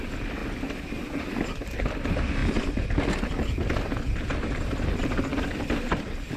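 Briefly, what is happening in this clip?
Mountain bike rolling fast down rocky dirt singletrack: tyres crunching over dirt and stones and the bike rattling over bumps, with wind buffeting the camera's microphone.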